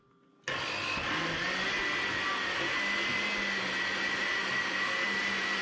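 Countertop blender switched on about half a second in, its motor then running steadily at full speed with a high whine, pureeing boiled pumpkin in its cooking water.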